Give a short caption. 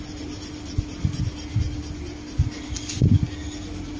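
Coloured pencil and a sheet of colouring paper handled on a cutting mat: quiet scattered taps and rubbing.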